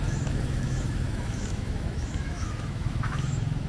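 Roadside traffic: a steady low rumble of vehicles, swelling slightly near the end, with small birds giving short high chirps about twice a second.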